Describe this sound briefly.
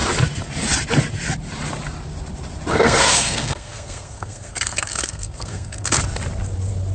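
Tent fabric rustling and scraping as the tent's outer fly is handled and adjusted.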